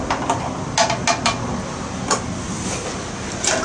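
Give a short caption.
A spoon clinks and scrapes inside a glass jar as molasses is stirred up with a little water to dissolve it, with splashing and dripping of liquid.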